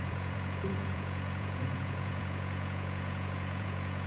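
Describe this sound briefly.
Hino Dutro tanker truck's diesel engine idling steadily.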